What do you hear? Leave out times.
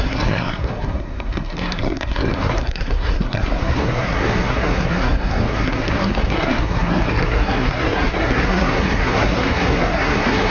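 Wind rushing over the microphone of a camera carried aboard a Diamond 1800 aircraft in flight: a loud, steady rush that eases briefly a few times as the aircraft manoeuvres.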